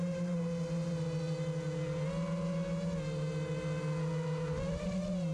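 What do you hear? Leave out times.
Small motor of a radio-controlled car running loudly at a steady high pitch, rising slightly a few times with throttle.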